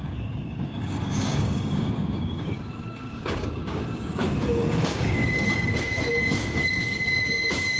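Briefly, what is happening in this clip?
New York City subway train running along an elevated steel structure, its rumble mixed with high, steady steel-wheel squeal.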